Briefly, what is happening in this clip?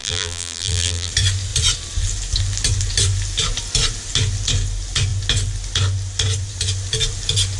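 Oil sizzling in a metal wok as a metal ladle stirs and scrapes sliced aromatics, with frequent sharp clinks of the ladle against the wok.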